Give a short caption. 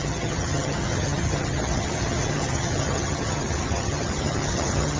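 Heavy rain pouring down, a dense steady hiss.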